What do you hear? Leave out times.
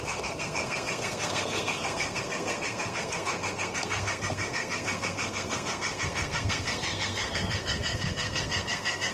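16mm-scale live steam model locomotive hauling a train along garden railway track, with a fast, even beat of exhaust and wheels on rail.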